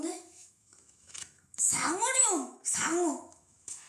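A child's voice making drawn-out exclamations or sounds whose pitch arches up and down, three times, with a short click between them.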